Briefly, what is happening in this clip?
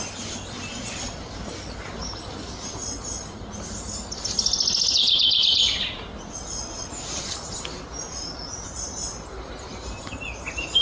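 Wild birds chirping and calling over a steady low background hum.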